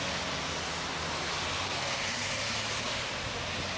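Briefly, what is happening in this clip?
Police pickup trucks driving past at speed, engines running.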